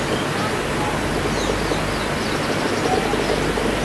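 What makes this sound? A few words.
bird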